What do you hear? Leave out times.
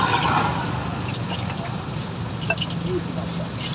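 Outdoor market stall ambience: indistinct background voices over a steady low hum.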